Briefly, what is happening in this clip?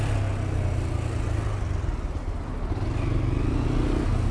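Motorcycle engine running steadily at low speed, heard from the rider's position, with surrounding traffic noise.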